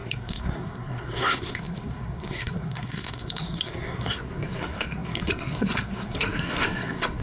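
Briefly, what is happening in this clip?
A person chewing and biting giant shrimp nigiri sushi: a steady run of short mouth clicks.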